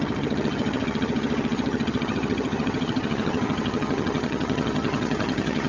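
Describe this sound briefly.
Garden tractor engine running under way through a short, straight side exhaust pipe: a loud, rapid, even pulsing exhaust note.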